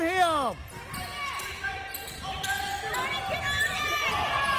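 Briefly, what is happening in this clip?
A basketball being dribbled and bounced on a hardwood gym floor, with rising-and-falling squeals during play.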